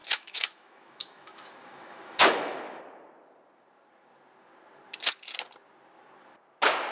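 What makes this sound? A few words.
shotgun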